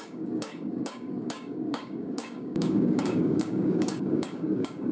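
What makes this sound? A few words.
hammer on anvil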